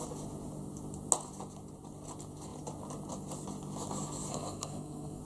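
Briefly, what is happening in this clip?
Sharp-pointed hobby knife scratching and picking at a thin laser-cut wooden deck sheet on a cutting mat, with a few sharp ticks as the point catches and pieces are freed.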